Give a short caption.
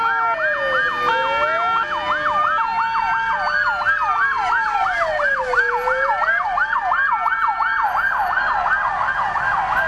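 Several emergency sirens from a departing convoy of fire engines and rescue vehicles, sounding together. Slow rising-and-falling wails, fast yelps and a hi-lo two-tone overlap.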